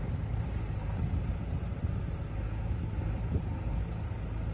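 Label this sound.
diesel engine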